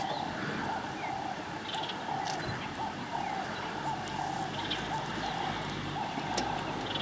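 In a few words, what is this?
animal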